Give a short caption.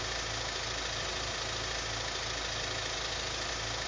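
Hyundai Tucson (TL) engine starting by remote start.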